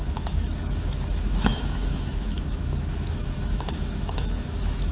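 About five faint, scattered computer mouse clicks over a low steady hum, in near silence.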